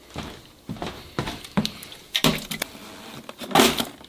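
Handling noises while packing a hard plastic cooler: soft thumps about twice a second, a sharp knock about halfway through, and a louder clunk near the end as items are set inside.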